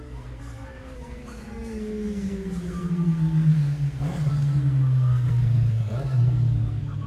Scarborough District, UK - Motorcycle Road Racing 2016 ... Gold Cup ...
600 cc odds practice ... Mere Hairpin ... Oliver's Mount ... Scarborough ... open lavalier mics clipped to baseball cap ...